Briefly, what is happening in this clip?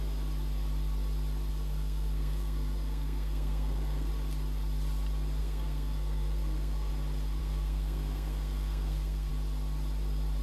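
Steady low electrical hum, loud and unbroken, over a constant hiss, with a few faint soft clicks.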